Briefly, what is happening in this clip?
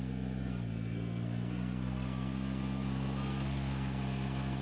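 Compact John Deere tractor's diesel engine running steadily under work.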